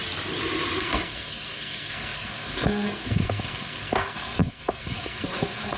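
Meat sizzling in a frying pan, a steady hiss throughout. Several sharp knocks and bumps come in the second half, the loudest about four and a half seconds in.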